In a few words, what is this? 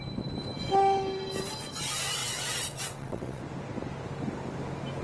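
diesel locomotive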